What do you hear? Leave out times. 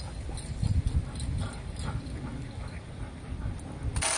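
Wind buffeting the microphone, a low uneven rumble, with faint scattered ticks and rustles from dogs running on grass.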